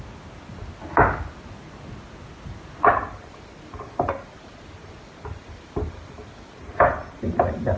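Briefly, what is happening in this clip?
Kitchen knife chopping potatoes on a cutting board.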